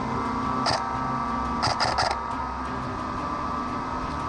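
Airsoft guns firing single shots: one sharp crack about a second in, then three in quick succession near two seconds, over a steady background hum.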